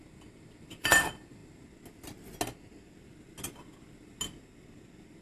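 A metal table knife clinking against the stainless steel lid of a Zebra billy pot as the lid is prised up to check whether the water is boiling. There are about six separate clinks; the loudest, about a second in, rings briefly.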